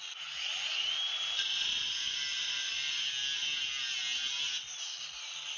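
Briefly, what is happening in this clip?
FLEX 24V brushless 5-inch angle grinder cutting metal with a cut-off wheel.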